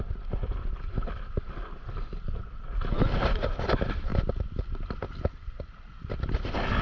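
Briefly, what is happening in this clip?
Wind buffeting the microphone of an action camera on a stand-up paddleboard, with water slapping and splashing against the board in many short irregular knocks.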